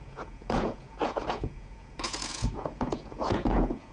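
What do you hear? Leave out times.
Handling of a cardboard smartphone retail box: scattered light taps, scrapes and short rustling swishes as the box is turned over, its sleeve slid off and the inner box opened.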